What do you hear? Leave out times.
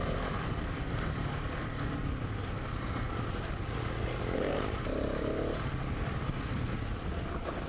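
Single-cylinder dual-sport motorcycle riding on a dirt forest road, its engine running steadily under way, with a heavy rumble of wind on the microphone.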